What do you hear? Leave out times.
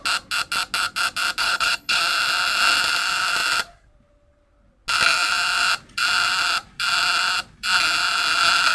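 Electric buzz of a homemade fish-shocker's vibrating platina contact points interrupting the battery current to the coil.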